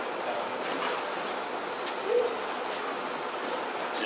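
Low, steady room noise of a congregation moving about the sanctuary, with one short, low voice-like sound a little past halfway.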